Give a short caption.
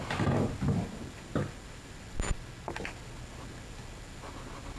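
Irregular scuffs, patters and light taps on a wooden floor.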